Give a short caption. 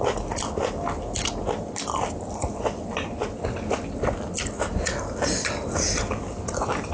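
Close-miked chewing of spicy kimchi fried rice with Spam: a dense, irregular run of wet mouth clicks and smacks.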